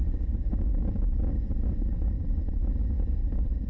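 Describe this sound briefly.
Steady, loud riding noise of a 2023 Honda NC750X at highway speed: a deep rumble of wind on the helmet-mounted camera's microphone over the bike's 745 cc parallel-twin engine, with no gear changes or revving.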